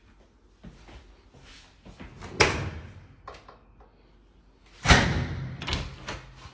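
A top-loading washer's lid and a front-loading dryer's door being opened and shut: two loud slams about two and a half seconds apart, with lighter clicks and knocks around them.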